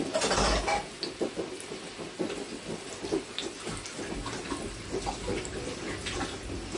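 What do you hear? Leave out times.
Sliced red onion starting to fry in hot oil in an electric pot.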